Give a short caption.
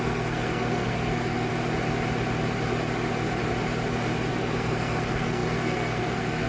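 Electric fireplace running: a faint, steady mechanical hum with a low buzz, without any crackling.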